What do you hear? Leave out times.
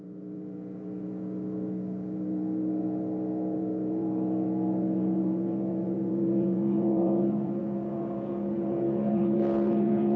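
Supercharged V8 engine of a land-speed racing car under hard acceleration. The engine note climbs slowly in pitch and grows louder through the run.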